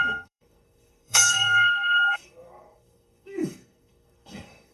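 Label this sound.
interval timer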